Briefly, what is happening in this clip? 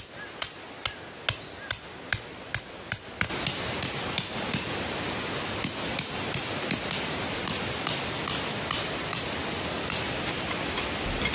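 Hammer driving a metal tent stake into the ground.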